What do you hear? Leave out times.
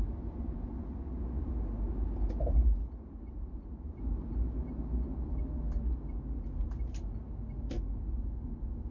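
Steady low rumble of a car driving at road speed, with a few brief sharp clicks along the way.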